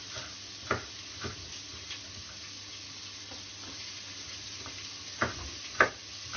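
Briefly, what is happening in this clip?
Onion and red pepper frying in coconut oil in a pot, a steady sizzle. Over it, sharp knocks of a chef's knife chopping red pepper on a wooden cutting board, in three quick runs of four with a couple of single knocks between.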